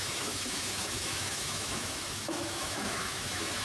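Vegan bacon, mushrooms and onions sizzling steadily in a hot electric skillet as cashew cream goes in and is stirred with a wooden spoon, with a single sharp tap about two and a half seconds in.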